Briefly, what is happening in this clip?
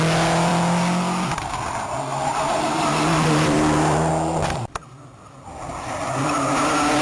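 Rally cars passing one after another at full speed, each engine revving hard and climbing through the gears with quick shifts, about five passes in all. The sound cuts off sharply between several of the passes.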